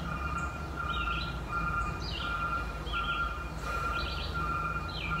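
Woodland birds chirping: short notes that fall in steps, repeating about once a second, over a faint steady high hum and low background rumble.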